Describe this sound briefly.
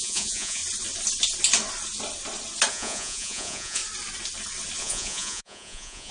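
Bondas deep-frying in hot groundnut oil in a metal kadai: a steady sizzle, with a metal spoon clicking and scraping against the pan as they are turned.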